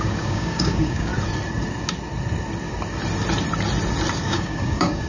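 Wire whisk stirring thick tomato puree in a stainless steel pot, its wires swishing through the sauce and scraping the pot, with a few clicks and a sharp clink about four and a half seconds in as it knocks the metal.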